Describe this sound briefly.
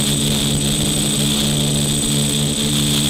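Loud, steady buzz of a DJI F450 quadcopter's four brushless motors and propellers in flight, picked up by a camera fixed to the drone's frame. The pitch shifts a little now and then as the motor speeds change.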